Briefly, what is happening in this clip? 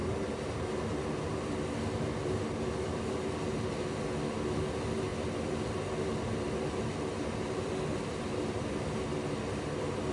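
Fokker 50 twin turboprop engines and propellers droning steadily, heard from inside the cockpit, with an even low hum that holds at one pitch.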